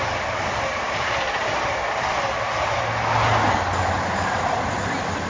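CrossCountry High Speed Train passing through, with steady wheel and rail noise under the drone of its Class 43 diesel power cars. The drone swells again about three seconds in as the rear power car goes by, with a short high whine falling in pitch.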